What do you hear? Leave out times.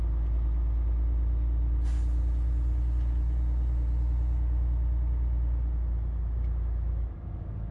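Volvo FH12 truck's diesel engine and road noise while driving: a steady, deep rumble with a few short sharp clicks or hisses.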